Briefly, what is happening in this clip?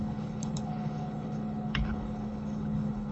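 Computer mouse and keyboard clicks, short and irregularly spaced, over a faint steady low hum.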